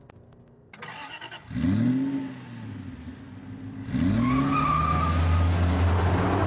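Car engine revved in two quick blips, the second held high while the tyres squeal and screech; the tyre noise swells and then fades out near the end.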